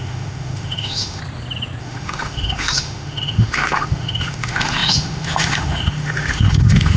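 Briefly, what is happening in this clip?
Hands groping and sloshing in shallow muddy water.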